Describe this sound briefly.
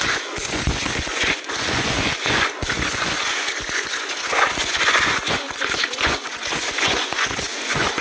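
Hands pressing and squeezing crunchy slime packed with hard black pieces, giving a dense, continuous crackling and crunching.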